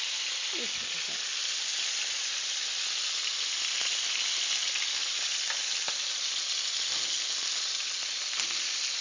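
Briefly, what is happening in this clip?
Floured pieces of salt cod frying in oil in a skillet: a steady sizzle.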